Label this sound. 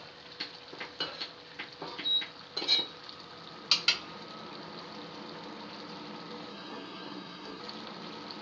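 cooking pan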